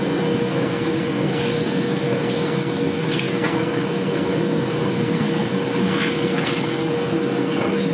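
Steady room hum and hiss with a constant low tone, and a few faint taps scattered through it.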